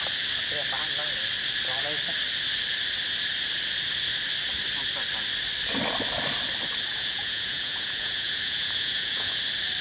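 Steady, high insect chorus running throughout, with a few faint short wavering calls under it and a brief burst of noise about five and a half seconds in.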